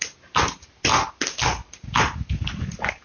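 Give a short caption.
Homemade glue slime being squeezed, pulled and kneaded by hand: a quick irregular run of soft sticky squelches and clicks.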